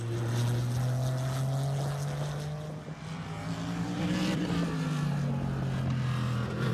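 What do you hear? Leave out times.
Race car engines at full speed passing the trackside, among them an Acura NSX GT3's twin-turbo V6; the engine notes climb and drop in pitch several times as the cars come past and shift, loud throughout.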